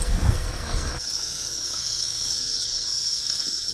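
A low rumbling noise for about the first second, then a steady, high-pitched chorus of insects.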